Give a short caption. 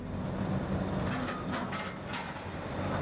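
Demolition excavator working a gutted concrete building: the engine runs under a steady din while the attachment breaks into the structure, with repeated cracks, crunches and clattering of falling concrete and metal debris.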